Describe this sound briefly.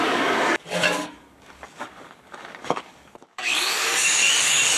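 Handheld power grinder working over the rear axle housing, cleaning it up. Its motor pitch wavers as it bears on the metal.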